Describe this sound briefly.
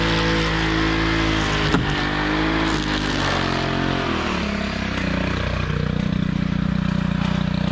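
String trimmer's small engine running under throttle.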